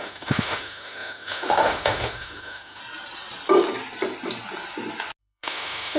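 Chopped onion frying in oil in a stainless steel kadai, with a steady sizzle while a wooden spatula stirs, scraping and knocking against the pan; one sharp knock comes about half a second in. The sound cuts out for a moment near the end.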